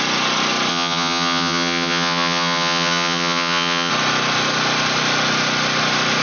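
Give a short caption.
Powermate 3,000-watt portable generator's single-cylinder OHV engine running steadily, brand-new on its first run.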